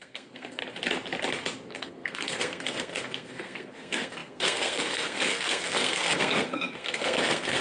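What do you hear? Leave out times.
Crinkling plastic bag of edamame being handled and tipped out.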